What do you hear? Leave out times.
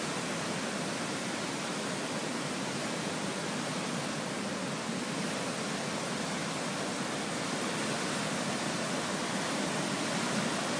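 Athabasca River whitewater rushing through the narrow gorge at Athabasca Falls: a steady roar of churning water.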